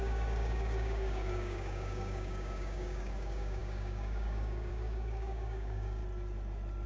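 Engine of a heavy-capacity forklift running under load as it carries a 16,000 lb machine on its forks: a steady low rumble with a constant hum over it, easing a little in loudness about one and a half seconds in.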